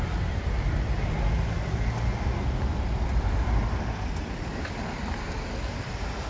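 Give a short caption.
Road traffic.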